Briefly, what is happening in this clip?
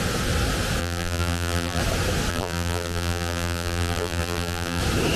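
Steady rushing water, an even hiss throughout.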